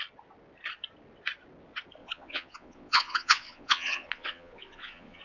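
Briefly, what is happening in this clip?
Crisp pani puri shells crunching as they are bitten and chewed, with wet chewing and small clicks in between.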